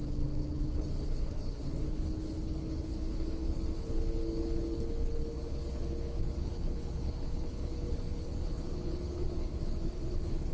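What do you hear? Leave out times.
Inside a moving city bus: steady low engine and road rumble, with a hum from the running gear whose pitch slowly drifts up and down.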